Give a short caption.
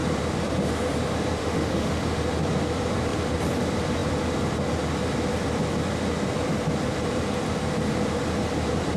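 Inside a KiHa 40 series diesel railcar running along the line: a steady drone of the underfloor diesel engine and wheels on rails, with a constant hum and a few light knocks.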